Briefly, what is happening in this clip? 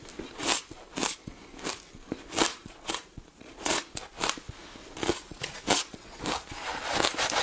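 Shaved ice topped with matcha powder being bitten and chewed close to the microphone: a dense run of crisp, icy crunches, louder in a few stretches.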